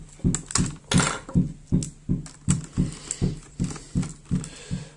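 Rapid, even ticking, about four ticks a second, each tick with a low thud under it.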